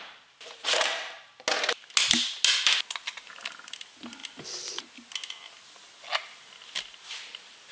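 A whooshing swish, then a run of light clicks and taps of hands handling an electric RC car's plastic chassis around its motor and pinion gear, thinning out to scattered small ticks.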